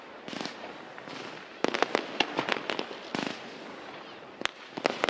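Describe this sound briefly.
Fireworks display.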